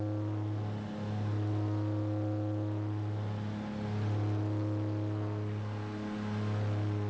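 Small passenger plane's engines running at climb power just after takeoff, heard inside the cabin as a loud, steady, deep drone.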